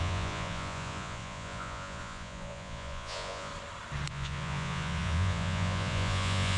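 A large truck's engine running and pulling away, getting louder from about four and a half seconds in as it picks up.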